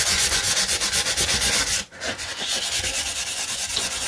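Hand wet sanding with 800-grit wet-and-dry paper and soapy water on a primed model aircraft cowl, in quick, even back-and-forth strokes of about eight a second. The strokes stop for a moment about two seconds in, then carry on.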